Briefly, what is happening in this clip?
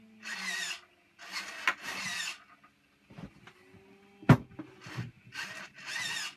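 Hobby servo motors whining in several short bursts as they drive a 3D-printed R2-D2 door open and swing out an arm.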